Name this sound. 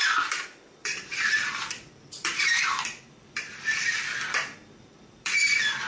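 fork scraping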